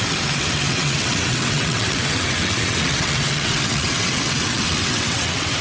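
High-pressure water jets of a Mark VII SoftLine Dynamic touchless car wash tunnel spraying over the car, heard from inside the cabin. It is a steady hiss with a low hum beneath.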